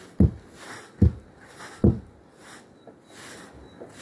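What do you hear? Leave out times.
Wooden mallet pounding a heap of grain on a tarp laid on the ground.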